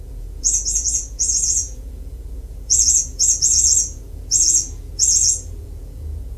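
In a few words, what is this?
chirping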